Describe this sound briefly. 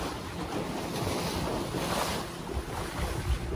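Water splashing and sloshing around a wading African elephant's legs, with wind buffeting the microphone in a few louder gusts.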